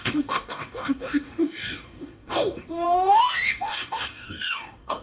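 A baby laughing in a run of short bursts, then a longer laugh that rises and falls in pitch about three seconds in.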